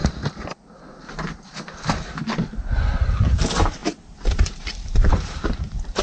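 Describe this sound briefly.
Irregular knocks, thuds and rustling as a person walks about and handles gear.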